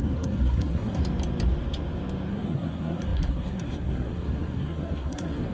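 Komatsu forestry harvester running, heard from inside the cab: a steady low engine and hydraulic rumble with a constant hum, while its felling head works a spruce trunk, with scattered sharp clicks and cracks throughout.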